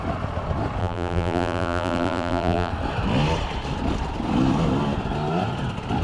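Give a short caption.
Enduro dirt bike engine running under the rider, its revs rising and falling with the throttle over rough trail, with the bike rattling over bumps.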